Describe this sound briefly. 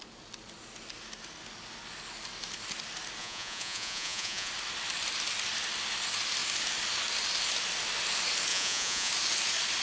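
Kato N-scale E233 model train running along the track, a steady high hiss with faint clicking of the wheels, growing louder as it approaches and passes.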